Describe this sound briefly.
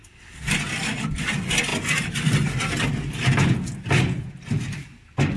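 Leftover coolant sloshing and pouring out of an old car radiator as it is lifted and tipped, in three bursts.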